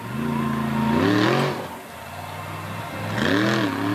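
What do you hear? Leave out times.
Monster truck engine revving over and over during a freestyle run.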